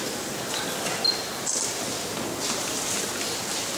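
Camera handling and lens noise: a short thin whir and a brighter click about one and a half seconds in. These sit over a steady low background murmur of an outdoor gathering.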